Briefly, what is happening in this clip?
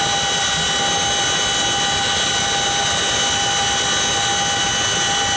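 Cabin noise of a CH-47 Chinook tandem-rotor helicopter, heard from inside with the rear ramp open as it climbs out after takeoff: its twin turboshaft engines and drive train hold several steady high whines over a constant loud rush of rotor and air noise.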